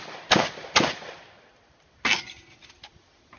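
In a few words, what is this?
shotgun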